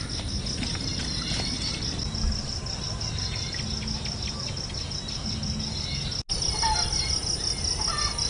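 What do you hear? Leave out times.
Dusk insect chorus: crickets or similar insects chirping in steady, rapid high-pitched pulses.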